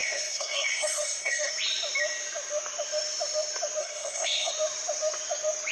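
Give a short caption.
Birds chirping over a steady high insect hum.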